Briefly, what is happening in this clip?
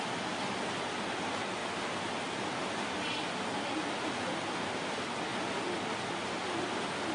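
A steady, even rushing hiss that does not change.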